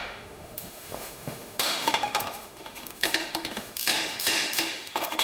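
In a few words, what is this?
tools and metal parts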